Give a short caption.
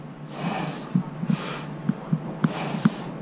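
A person breathing close to the microphone.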